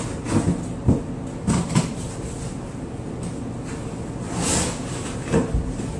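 Soft, irregular taps of a damp makeup sponge (beauty blender) being dabbed against the face to blend in foundation, with a short hiss about four and a half seconds in.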